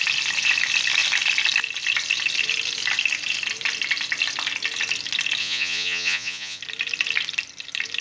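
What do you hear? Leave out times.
Whole dried red chillies sizzling and crackling steadily in hot oil in a nonstick frying pan: the first stage of a tempering (baghar) for raita.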